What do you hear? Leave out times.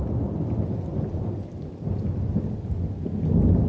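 Thunderstorm with light rain.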